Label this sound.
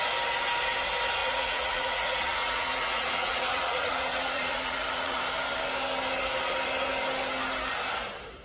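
hair dryer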